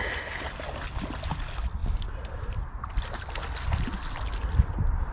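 A hooked trout splashing and thrashing at the lake surface as it is played close to the bank, with low wind rumble on the microphone.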